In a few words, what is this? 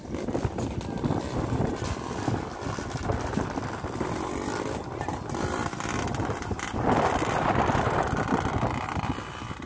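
motorcycle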